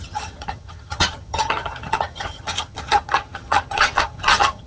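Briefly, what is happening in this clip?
Pressed-steel toy airplane parts being handled and worked: sheet-metal clicks, knocks and clatter.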